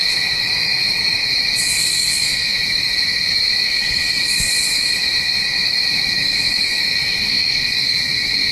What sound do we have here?
Soundscapes > Nature
Crickets and a Light Wind
Sound of Crickets along with a very light Wind in the background. Recorded with a ZOOM H6 and a Sennheiser MKE 600 Shotgun Microphone. Go Create!!!
Wind, Night, Ambience, Breeze, Nature, Crickets